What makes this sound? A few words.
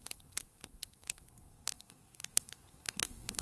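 campfire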